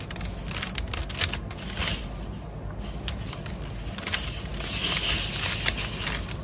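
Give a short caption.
Plastic 3x3 Rubik's cube being turned by hand.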